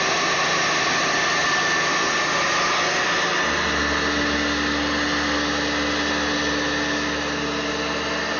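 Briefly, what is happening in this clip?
An upright vacuum cleaner winds down after being switched off.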